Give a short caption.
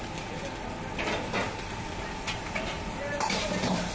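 Egg, vegetables and rice stir-frying in a carbon-steel wok on a commercial gas range: sizzling over a steady burner roar, with a scattered clatter of the metal ladle.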